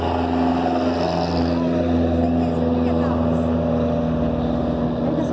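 A motor vehicle's engine idling with a steady low hum that does not change in pitch.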